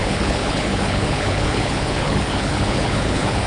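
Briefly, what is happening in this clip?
Aquarium water circulation: a steady, even rush of falling, splashing water with a faint low hum under it.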